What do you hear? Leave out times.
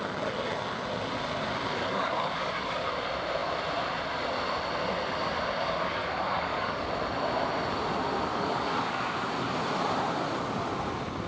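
F-15DJ Eagle's twin turbofan engines: a steady whine with several held high tones while taxiing.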